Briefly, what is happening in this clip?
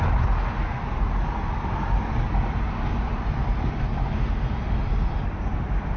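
Road noise inside a car cruising at highway speed: a steady rumble of tyres and engine.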